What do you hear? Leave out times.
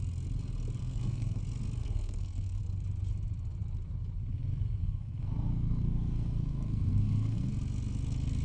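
Soviet two-stroke motorcycle engine running while riding a rough dirt track.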